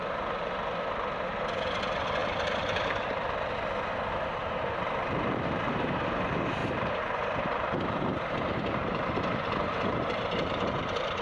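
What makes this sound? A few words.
diesel locomotive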